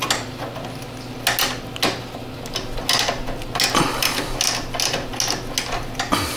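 Ratchet wrench clicking in short, irregular strokes while the float-bowl nut on a Tecumseh engine's carburetor is snugged down, over a low steady hum.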